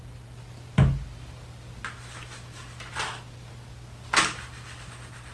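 A few knocks and a light clatter of plastic on a wooden table as a squeeze bottle is set down and a plastic lollipop mold is handled; the sharpest knock comes about a second in, over a steady low hum.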